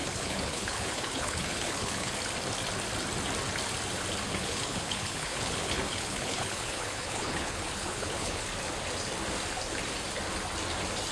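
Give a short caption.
Hot-spring water bubbling up from the bottom of a pool, with gas bubbles fizzing and popping steadily at the surface among many small crackling ticks.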